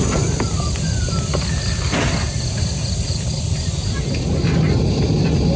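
Insects chirring steadily, a high continuous drone over a low background hiss, with one sharp click about one and a half seconds in.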